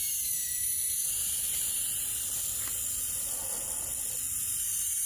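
Small electric winch motor on an RC scale crawler running steadily, a thin high-pitched whine as it reels in the line.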